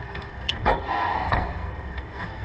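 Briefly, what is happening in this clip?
Hand work on a car's underside.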